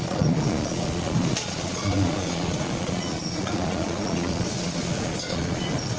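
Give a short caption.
Steady machinery noise of a compressor production line, with occasional small metallic clinks.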